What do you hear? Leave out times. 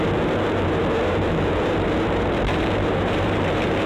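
Bobcat skid steer loader's engine running steadily and loud, heard from inside the operator's cab as the machine drives, with a constant hum and a steady higher tone over it.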